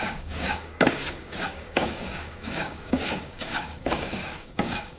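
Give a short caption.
Flat wooden spatula stirring and scraping fennel and carom seeds around a dry non-stick pan as they are roasted.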